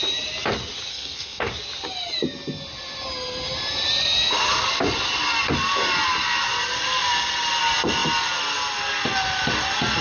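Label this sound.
mallet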